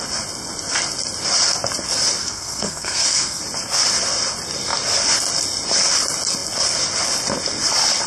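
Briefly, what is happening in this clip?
A hand mixing sticky sourdough dough of flour, water and starter in a plastic bowl, giving irregular soft clicks and crackles as the fingers squeeze the dough and brush the bowl's sides.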